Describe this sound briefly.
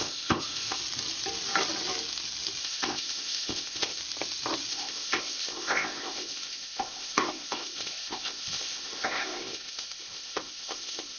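Chopped onion, garlic and ginger sizzling in hot olive oil in a textured stainless-steel frying pan, with a steady hiss. A wooden spatula scrapes and knocks against the pan over and over as the mixture is stirred.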